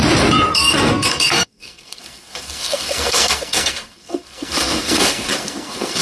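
A brief loud clatter of knocks and clinks cuts off suddenly near the start. After it, a thin plastic bag crinkles and rustles in short bursts as a cat moves about inside it.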